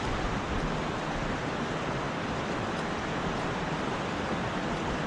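Steady rush of river water flowing, an even noise with no breaks.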